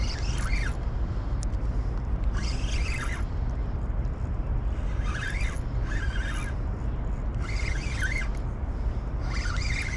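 Spinning reel cranked in five short spurts, each about a second long and two to two and a half seconds apart, as a fish is played on the bent rod. A steady low rumble lies underneath.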